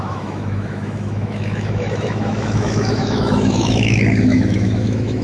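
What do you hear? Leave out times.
Road traffic passing.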